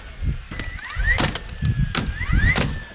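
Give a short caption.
Cordless nail gun firing nails into the wooden door and frame: about six sharp shots, each preceded by a short rising whine as its motor spins up.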